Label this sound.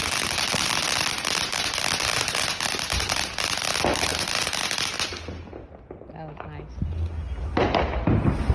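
firework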